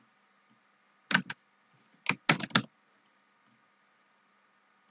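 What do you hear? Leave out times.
Computer keyboard being typed in short irregular bursts of key clicks.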